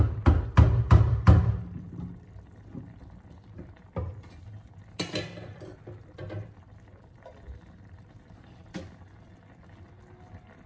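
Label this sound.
simmering pot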